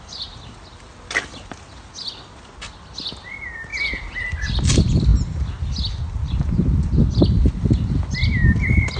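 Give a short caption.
Birdsong.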